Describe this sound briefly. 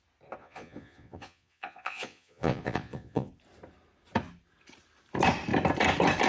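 Steel gear shafts clunking and rattling in an NV4500 five-speed transmission's cast-iron case as they are rocked hard by hand. First a few scattered knocks.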